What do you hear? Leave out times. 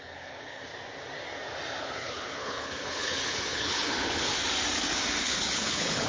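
Airbus A350 jet airliner on landing approach passing low overhead.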